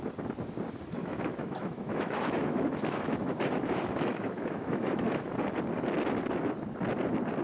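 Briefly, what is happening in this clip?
Wind buffeting the camera's microphone in gusts, a loud rushing noise that drops away briefly a few times.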